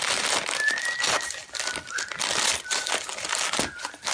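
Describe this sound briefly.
A Great Dane tearing at Christmas wrapping paper with his mouth and paws: irregular bursts of crinkling, rustling and ripping paper.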